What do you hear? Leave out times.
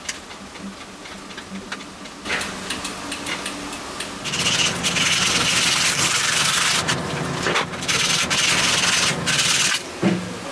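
Hand work on a motorcycle clutch lever and master cylinder at the handlebar.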